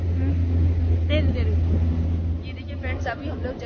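A steady low hum running throughout, with snatches of voices speaking over it about a second in and again in the second half.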